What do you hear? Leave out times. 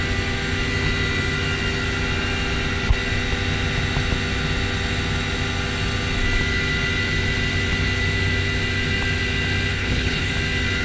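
Helicopter turbine engines and rotor running at a steady pitch while the helicopter sits on the helipad, heard from inside the cabin.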